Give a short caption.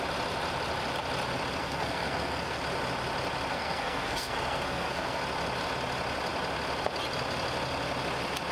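Diesel pickup engine idling steadily, with a few sharp clicks.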